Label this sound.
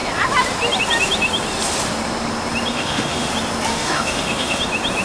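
chirping animal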